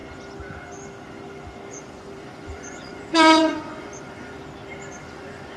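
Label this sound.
train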